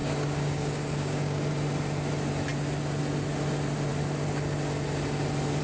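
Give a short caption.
Motorboat engine running steadily at speed, a constant low drone, over the rush of water and wind as the boat tows a skier.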